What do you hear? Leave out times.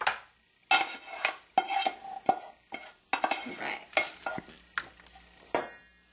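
A utensil clinking and scraping against a pan and a mixing bowl as a pasta casserole mixture is scraped in and stirred.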